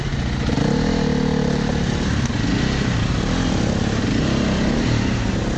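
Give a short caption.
Enduro motorcycle engine at low speed, revving up and down in repeated throttle blips as it is ridden slowly over rocks.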